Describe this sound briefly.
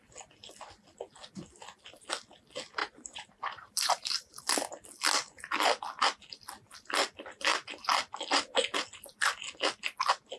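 Close-miked mouth sounds of someone eating crunchy food: crisp bites and chewing crunches.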